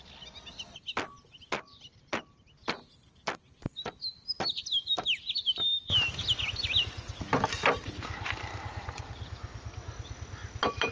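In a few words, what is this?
birds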